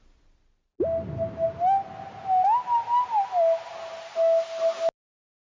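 Whistling, a short tune on a single pure tone: it starts about a second in, steps up in pitch and back down, and cuts off suddenly near the end.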